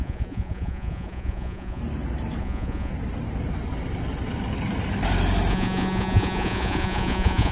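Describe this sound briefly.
City buses driving past, engines running with tyre noise; the loudest pass.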